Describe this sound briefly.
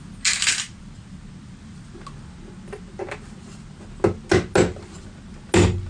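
Small hammer tapping nails through a steel toe plate into a leather boot sole: sharp single taps, often in quick pairs or threes, with pauses between.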